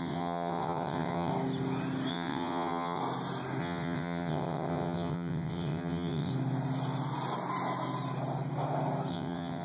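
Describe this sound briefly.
Redcat Sandstorm TK 1/10-scale RC truck driving, its brushless motor whining up and down in pitch with repeated bursts of throttle, along with tyre noise on concrete. A steady low hum lies underneath.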